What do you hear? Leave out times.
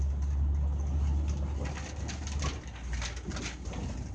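Scania K310UD double-decker bus's five-cylinder diesel engine running under way, a steady low drone heard from inside the bus.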